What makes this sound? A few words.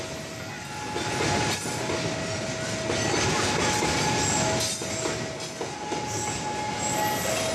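freight train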